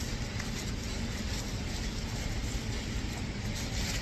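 Steady low rumble of background room noise, with faint brief crinkles of a paper sandwich wrapper being handled.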